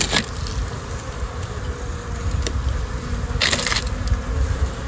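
Honeybees buzzing on an open hive, over a steady low rumble. Two brief rustling noises stand out, one just after the start and a louder one more than halfway through.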